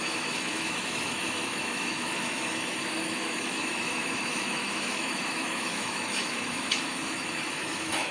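Electric water pressure pump motor running steadily, then cutting out shortly before the end; just afterwards the system is called automatic at 40, which fits the pressure switch shutting the pump off at its 40 psi cut-out. A few faint clicks sound near the end.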